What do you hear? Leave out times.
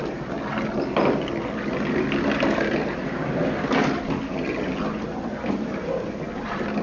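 Marbles rolling along the poster-board track of a balsa-wood model roller coaster: a steady rolling rumble broken by a few sharp clicks.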